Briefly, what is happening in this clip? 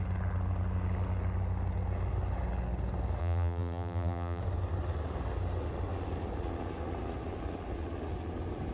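Two helicopters flying low past.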